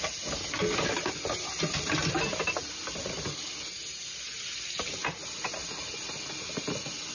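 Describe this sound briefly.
Kitchen tap running steadily into a stainless steel sink as dishes are rinsed.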